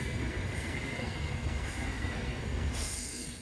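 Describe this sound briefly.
Freight train of container and tank wagons rolling past close by.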